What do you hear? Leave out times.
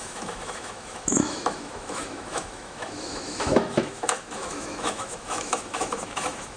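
A hand tool turning a screw into a TV mount bracket on the back of a flat-screen TV: a steady run of small clicks and scraping.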